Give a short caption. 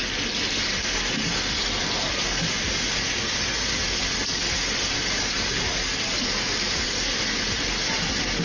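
Kitchen faucet running steadily into a stainless steel sink while hair is rinsed under the stream.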